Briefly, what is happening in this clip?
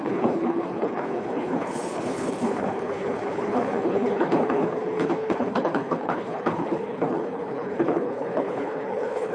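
Inside a JR West 201 series electric train under way: steady running noise with a hum that slowly rises in pitch as it grows louder.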